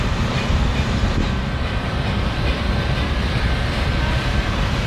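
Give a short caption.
Steady outdoor urban background noise with a low rumble, like traffic, and faint voices.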